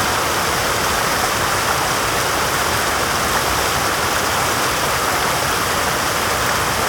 Running water, distant hikers
Cours d’eau, randonneurs lointains
Campan, France, 31 December 2017